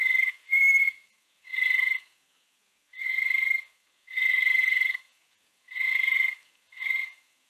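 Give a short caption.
A woodpecker calling.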